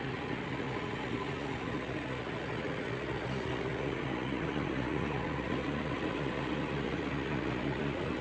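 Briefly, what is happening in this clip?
Tractor-driven wheat thresher running steadily while wheat sheaves are fed in: the tractor's diesel engine holds an even pitch under load, and the thresher's drum and belts rush over it.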